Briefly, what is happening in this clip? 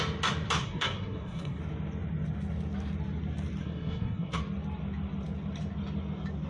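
An engine running steadily.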